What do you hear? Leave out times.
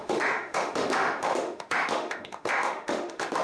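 A slow clap by a small group.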